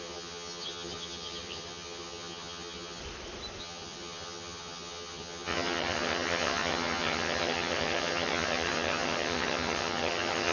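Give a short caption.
Shallow mountain stream rushing over rocks, with splashes and trickles as hornbeam leaves are rinsed in it by hand.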